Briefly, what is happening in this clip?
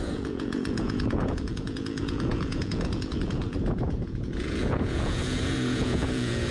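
Poulan Wild Thing two-stroke chainsaw running and cutting logs, its engine pitch repeatedly sagging as the chain bites and picking up again between cuts.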